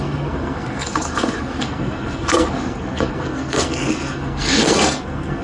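A cardboard product box being handled and opened: several sharp clicks and taps of the flaps and packaging, then a longer scraping rustle about four and a half seconds in as the bulb is slid out of the box.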